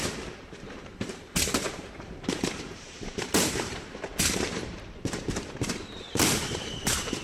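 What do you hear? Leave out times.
Aerial fireworks going off in a dense, irregular string of bangs, many in quick succession with no break.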